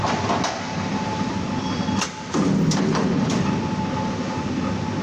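Mechanical punch press punching an aluminium scaffolding plank profile: a series of sharp metallic strikes, the loudest and closest together about two to three seconds in, one with a brief metallic ring. A steady machine hum runs underneath.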